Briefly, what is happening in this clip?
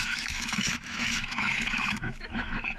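Handling noise on a ground-level action camera: several sharp knocks and thumps.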